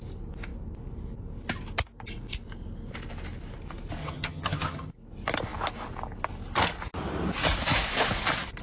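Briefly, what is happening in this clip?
Eating and food-handling sounds over a steady low hum: scattered soft clicks and smacks as hands pull at meat and rice.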